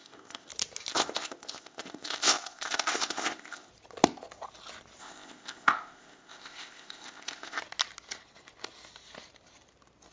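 Surprise egg's wrapper being torn open and crinkled by hand, with two sharp snaps a few seconds in and lighter crinkling after.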